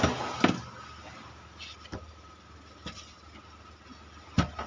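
Several sharp knocks and clunks from the metal chassis of a dbx 231 graphic equalizer being handled and turned over on a workbench. The loudest come about half a second in and again near the end.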